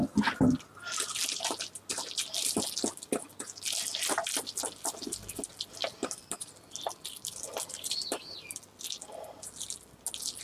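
A hand kneading a wet raw ground-chicken mixture in a stainless steel bowl: irregular squishing and smacking, with many short sharp clicks.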